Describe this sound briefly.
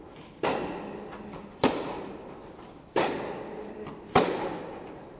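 Tennis balls struck by rackets in a steady baseline rally.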